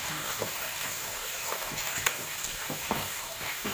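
Water pouring steadily from a hose into a large pot, with a few light knocks of a big knife against a wooden chopping block as it cuts through giant snakehead (toman) fish.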